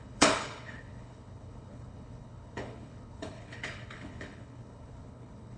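Egg slicer snapped shut through a banana: one sharp clack about half a second in, then a few lighter clicks and knocks as the slices and slicer are handled on the cutting board.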